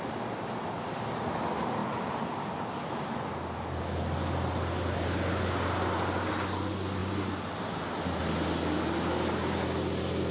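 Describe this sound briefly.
Heavy trucks and trailer units passing close by on the highway: diesel engines running and tyres on the road surface. In the latter part a deep engine drone comes in as a truck and trailer approaches.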